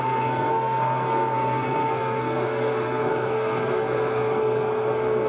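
Food processor motor running steadily, its dough blade turning flour into tortilla dough as water goes in; a continuous whine that sags slightly in pitch as the mix thickens.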